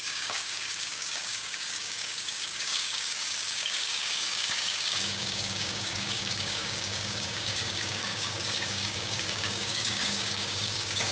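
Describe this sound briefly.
Pieces of nutria meat sizzling as they fry in rendered internal fat in a cast-iron skillet. The sizzle grows louder in steps as more pieces go into the pan.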